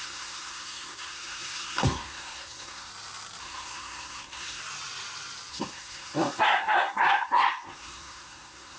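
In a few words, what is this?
dog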